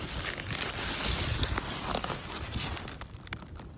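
Broccoli leaves rustling and crinkling as they are handled and pushed aside, with a few light ticks. It dies down about three seconds in.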